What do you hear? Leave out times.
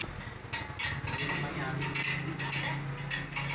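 Scattered light metallic clinks and taps of hand tools and metal parts, irregular and sharp, over a steady low hum.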